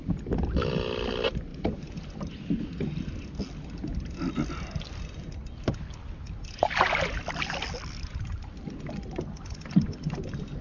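Water sloshing against a plastic fishing kayak's hull, with scattered knocks and splashes from handling on board. A brief single-pitch tone sounds about a second in.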